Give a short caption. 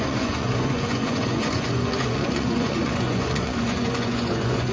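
Electric blender running steadily, its motor churning seized crystal methamphetamine samples in floor-cleaning liquid to destroy them.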